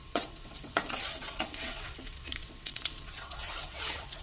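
Mustard and cumin seeds sizzling in hot oil and ghee in a stainless steel kadai as they are tempered, stirred with a steel spoon that scrapes and clinks against the pan. Scattered sharp clicks run through the sizzle.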